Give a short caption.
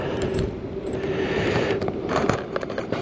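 Small metal screws clinking and rattling as they are picked out of a plastic bag, with the bag rustling and a faint steady hum throughout.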